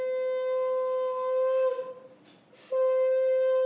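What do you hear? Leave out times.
Conch shell (shankha) blown in two long, steady blasts on one pitch.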